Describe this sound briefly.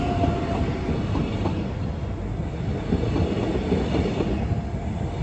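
SBB ETR 610 (Astoro) electric train running out of the station.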